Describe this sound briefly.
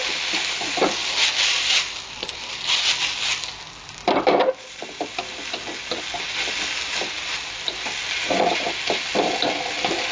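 Papaya leaves stir-frying in a wok: steady sizzling of hot oil, with a wooden spatula scraping and knocking against the pan.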